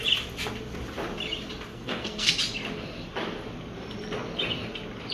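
Labrador retriever eating scrambled egg from a hand, with wet mouth smacks, licks and chewing clicks at irregular intervals.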